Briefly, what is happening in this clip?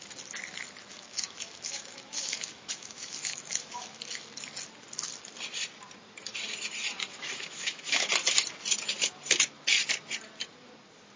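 Puppies playing and wrestling over toys.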